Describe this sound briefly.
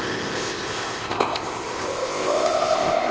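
Radio-controlled catamaran speedboat running on the water, its motor whine climbing steadily in pitch and getting louder as it comes closer, over a hiss of wind and lapping water.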